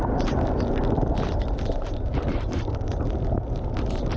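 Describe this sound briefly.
Bajaj Dominar 400's single-cylinder engine running as the motorcycle rides along, with heavy wind rumble on the action camera's microphone.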